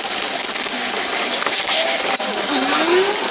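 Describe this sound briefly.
Gloved hands and a shop towel wiping and scrubbing a motorcycle engine: scattered small clicks and rattles, with a few faint wavering squeaks from the rubbing.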